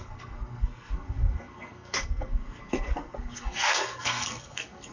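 Handling noise as items are taken out of a collector's box: a few light knocks and rustles, with a longer, louder rustle about four seconds in.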